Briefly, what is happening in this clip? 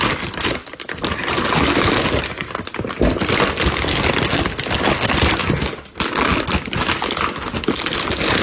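Plastic packaging crinkling and packing tape being pulled and torn off a bag by hand, an irregular crackling that runs on with two short pauses.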